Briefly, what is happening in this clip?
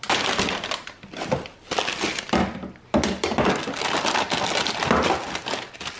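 Plastic food packaging crinkling and frozen packs knocking against plastic freezer drawers as they are handled and sorted.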